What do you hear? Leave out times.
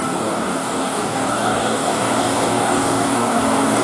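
Diesel truck and bus engines running as they pass on a road, the low engine note rising and falling, over general traffic noise.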